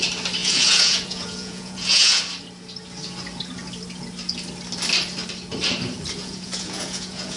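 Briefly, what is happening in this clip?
Small metal Meccano parts (nuts, bolts and pieces) clinking and rattling as they are handled in a clear plastic bag and dropped into a plastic parts tray, with the bag crinkling. It comes in irregular bursts over a steady low hum.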